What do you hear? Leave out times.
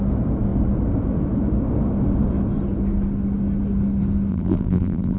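Argo Bromo Anggrek express train running at speed, heard from inside the passenger car.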